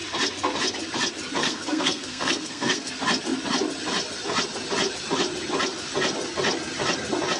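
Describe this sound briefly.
Old 22 hp single-cylinder horizontal diesel engine of the Ruston type running steadily with an even, rhythmic exhaust beat while belt-driving a flour mill.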